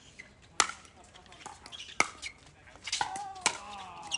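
Pickleball paddles hitting a plastic pickleball in a rally: four sharp pops about a second and a half apart, the first being the serve.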